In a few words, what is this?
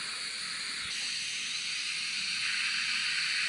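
dental suction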